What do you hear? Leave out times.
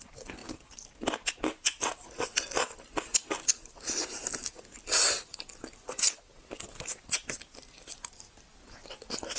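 Close-miked biting and chewing of braised Sichuan-pepper chicken feet: a quick run of small crunchy clicks as skin and cartilage are bitten and chewed.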